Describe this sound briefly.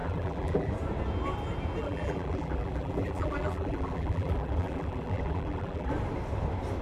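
Shinano Railway electric train running along the line, heard from inside the cab: a steady rumble of wheels on rail with scattered short clicks from the track.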